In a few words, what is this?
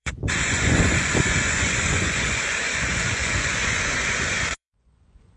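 wind noise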